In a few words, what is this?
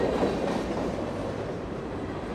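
freight train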